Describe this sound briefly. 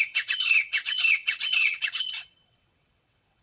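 Grey francolin calling.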